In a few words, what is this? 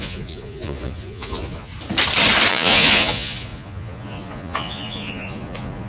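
dove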